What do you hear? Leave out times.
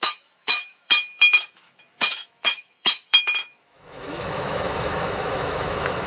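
Hand hammer striking a golok blank of car leaf-spring steel on a steel anvil.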